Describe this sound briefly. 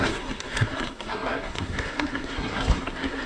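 Mountain bike riding over a bumpy dirt trail: continuous tyre and trail noise with irregular knocks and rattles from the bike over bumps.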